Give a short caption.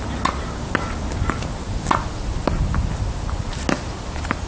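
Tennis ball being hit with a racket against a practice backboard wall: a string of sharp pops from racket strikes, the ball hitting the wall and bouncing on the hard court.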